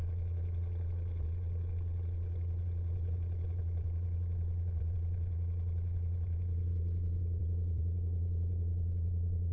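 Audi RS7's twin-turbo V8 idling steadily with a low rumble, heard from the rear of the car, shortly after a cold start.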